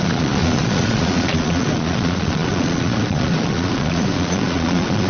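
Dry-erase marker squeaking faintly on a whiteboard in short strokes as letters are written, with a couple of light ticks.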